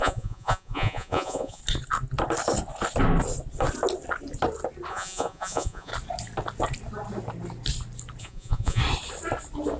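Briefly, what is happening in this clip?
Close-miked eating sounds: wet chewing, lip smacks and fingers mixing rice with beef curry on a plate.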